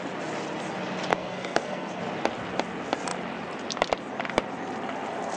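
Scattered blank gunfire from a mock battle: sharp single pops at irregular intervals, a few in quick pairs, over a steady low drone.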